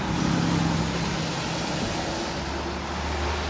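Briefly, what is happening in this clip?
IC CE school bus engine and road noise heard inside the cabin while driving.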